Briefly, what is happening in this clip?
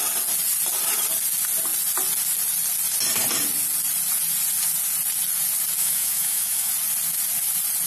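Diced onion sizzling in hot oil in a frying pan, stirred with a spoon.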